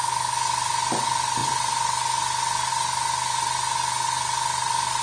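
A small electric motor running steadily, with a high steady whine and a constant hiss that do not change.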